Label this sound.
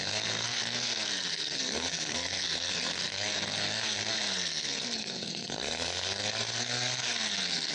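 hedge cutter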